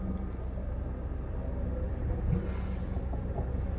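Sailing yacht's inboard engine running at a steady drone while motoring in calm water, with a short hiss about three seconds in.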